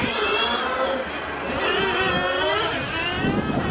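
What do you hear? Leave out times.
Several 1/8-scale nitro GT race cars' small two-stroke glow engines running on track. Their pitch repeatedly rises and falls as they rev up and back off, with more than one engine heard at once.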